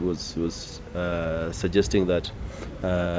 GoDown Art Centre, South B, Nairobi, Kenya - Security, Freedom and Public space…?
We are sitting with Jimmy, outside his office, in the courtyard Café of the GoDown Art Centre. The afternoon traffic on the dusty road outside the gate is relentless, and all kinds of activities going on around us; but never mind.. here we are deeply engaged in a conversation around freedom, art and public space… A day before, performance artist Ato had been arrested during her performance “Freedumb” outside the Kenya National Archives. Jimmy had been involved in the negotiations with the chief of police that followed…
“Jimmy Ogonga Jimmy is a vagrant amnesiac. from time to time, he takes photographs, makes videos, talks (negatively) too much and scribbles with the intention that someone might read his nonsense.he occupies a small white space, which he calls CCAEA, where he spends too much time. his first family is in nairobi, so chances are high that he might be there too, most of the time.”